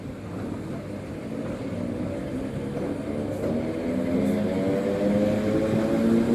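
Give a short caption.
ED9M electric multiple unit at a station: first a thin, steady high-pitched squeal as it comes in.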